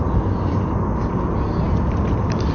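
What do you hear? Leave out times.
Wind buffeting the microphone, a steady low rumble.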